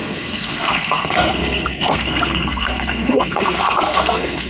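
Giant snakehead thrashing in shallow water at the bank edge after being landed: a string of small, irregular splashes and sloshes, the sharpest about two seconds in and near the end. Insects keep up a steady high chirring behind it.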